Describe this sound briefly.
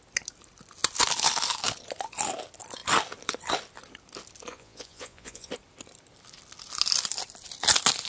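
Close-miked crunching and chewing of crispy battered fried chicken, steady crisp crackles throughout.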